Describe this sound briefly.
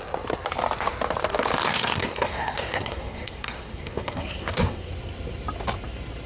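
Thin plastic decorations crackling and crunching under a slowly rolling car tyre.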